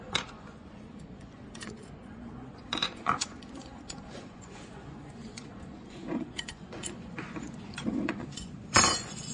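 Scattered small metal clicks and clinks as a smart lock's metal mounting plate and parts are handled and taken apart, with a louder clatter about eight and a half seconds in.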